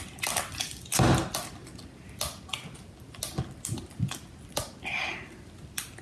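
Plastic wrappers crinkling and crackling as they are peeled off toy cake pops, in irregular sharp clicks and rustles with a longer rustle about four and a half seconds in.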